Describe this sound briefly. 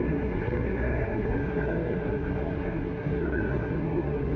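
Passenger train running, heard from inside the carriage: a steady rumble of wheels and running gear with a constant hum.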